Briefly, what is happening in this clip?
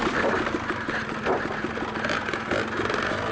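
Yamaha YZ250 two-stroke dirt bike engine on a trail ride, revving up and down in quick bursts.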